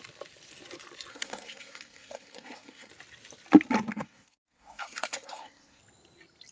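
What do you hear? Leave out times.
Water splashing and dripping as small fish are shaken out of a net fish trap into a pail of water.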